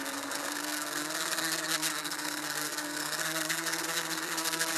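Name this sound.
quadcopter drone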